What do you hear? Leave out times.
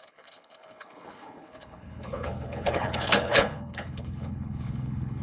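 Metal clicks and scrapes of a portable bandsaw mill's log stops and dog clamp being set against a log.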